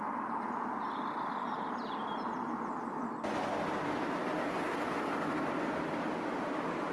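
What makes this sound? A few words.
traffic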